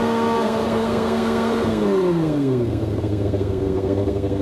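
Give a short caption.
Kawasaki ZX636's inline-four engine revved on its stand. It is blipped up and down a few times, climbs and dips.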